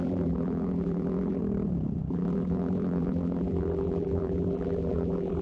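Enduro motorcycle engine running steadily under load up a rough trail. The engine note dips sharply for a moment about one and a half seconds in, then picks back up.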